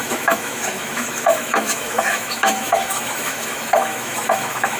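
A wooden spoon stirring minced garlic in oil in a non-stick wok, knocking against the pan about nine times at uneven half-second intervals.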